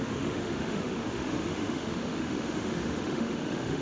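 Steady rush of surf breaking on a beach, mixed with wind noise on the microphone.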